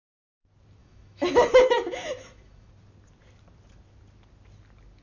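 Nova Scotia Duck Tolling Retriever puppies yelping and squealing while play-biting: a short run of several high cries about a second in, then only faint rustling.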